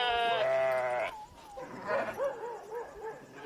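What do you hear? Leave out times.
Goats bleating.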